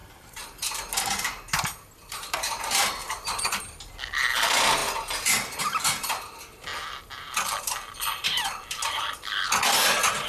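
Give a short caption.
Pet budgerigar at the wire of its cage: quick metallic clinks and rattles on the bars.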